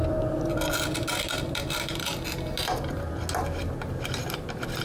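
Light clicks and taps of a road handlebar being seated in its stem and a hex key working the stem faceplate bolts, in a quick cluster from about a second and a half to three seconds in, then a few single clicks.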